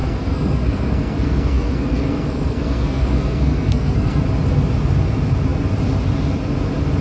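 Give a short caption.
Steady low rumble of a passenger train running along the line, heard from inside the carriage.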